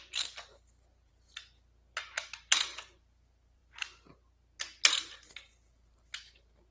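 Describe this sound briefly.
Hand ratchet clicking in short bursts, a few strokes at a time, as it turns a socket on an extension to tighten intake manifold bolts.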